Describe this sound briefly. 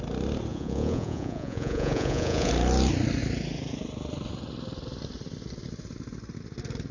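Twin-engine go-kart driving by at speed.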